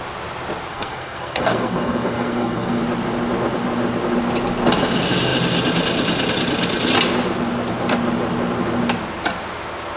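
Benchtop drill press starts with a click about one and a half seconds in and runs with a steady motor hum. From about five to seven seconds in, the bit cuts into the steel angle with a higher hissing cutting sound. The motor stops with clicks near the end.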